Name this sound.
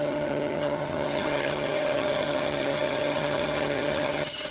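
band saw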